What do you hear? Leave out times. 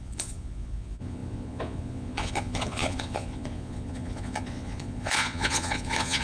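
Small plastic makeup tubes and packaging being handled on a tabletop: scattered clicks, taps and scratchy rustles.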